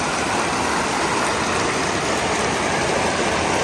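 Shallow river water running steadily over rocks.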